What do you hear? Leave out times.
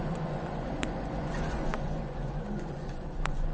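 Inside a worn-out Scania CL94UB city bus under way: a steady diesel drone with a faint whine that rises and falls several times as the bus speeds up and slows.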